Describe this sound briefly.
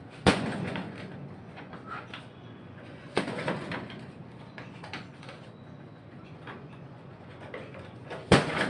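Boxing gloves striking a hanging heavy punching bag.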